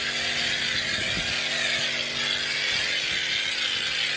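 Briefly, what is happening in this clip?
Pressure washer running steadily, its pump motor humming under the hiss of spray from a snow foam lance as a car is foamed.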